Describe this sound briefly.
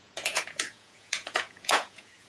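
Irregular clicks, taps and knocks from objects being handled close to a phone's microphone.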